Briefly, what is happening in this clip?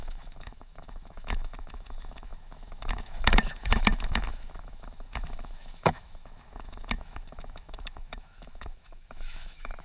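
Mountain bike rattling and clattering over a rough dirt trail, heard from a camera riding on the bike or rider: a dense run of sharp knocks over a low rumble.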